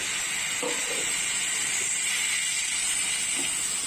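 Freshly added ground tomato paste sizzling in hot oil with onion and ginger-garlic paste in a non-stick kadai. It is a steady frying hiss that grows a little louder about halfway through.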